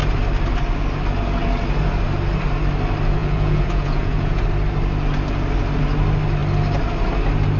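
Tractor engine running steadily under load while pulling a disc harrow through dry, cloddy ploughed ground, heard from inside the cab, with a few faint clicks.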